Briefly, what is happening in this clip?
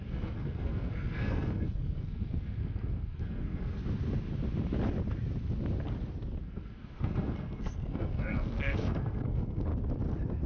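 Strong wind buffeting the camera microphone.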